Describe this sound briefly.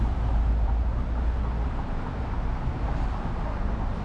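Downtown street traffic.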